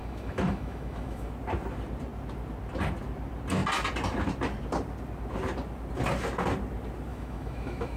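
Irregular knocks and clatters of kitchenware and cupboard doors being handled at a kitchen counter, loudest about half a second in and in a quick cluster around four seconds in.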